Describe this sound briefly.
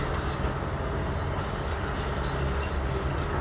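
Heavy diesel engines of hydraulic excavators (a Zoomlion ZE210E and a Komatsu PC210) running under load while digging and loading dump trucks: a constant low drone.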